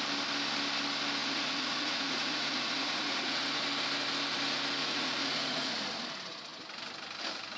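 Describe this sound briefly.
A motor engine running loudly and steadily with a strong hiss.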